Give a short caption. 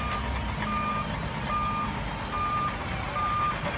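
Dump truck tipping its load.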